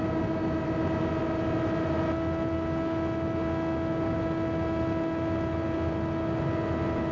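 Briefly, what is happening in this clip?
Brushless outrunner motor and 10x6 propeller of a Volantex Ranger EX 757-3 RC plane, heard from its onboard camera: a steady whine whose pitch shifts slightly a few times as the throttle changes, over loud rushing wind noise from flying in very strong wind.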